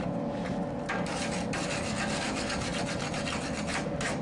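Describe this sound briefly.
Hand wire brush scrubbing freshly spot-welded sheet steel, its steel bristles scraping back and forth over the metal to clean the welds.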